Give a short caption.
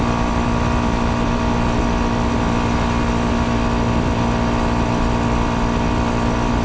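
Tuned 125cc motorbike engine, with modified intake and exhaust and advanced ignition, running steadily at cruising speed along with wind and road rush. Its pitch sinks slightly and slowly over the stretch.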